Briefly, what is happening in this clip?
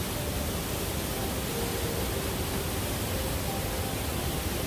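Wapama Falls heard at close range: a loud, steady rush of falling water and spray.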